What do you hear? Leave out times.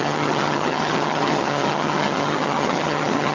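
Vintage snowmobile engine running steadily at low speed, heard close up from the seat while riding.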